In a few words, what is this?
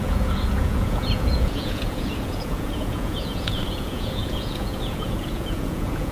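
songbird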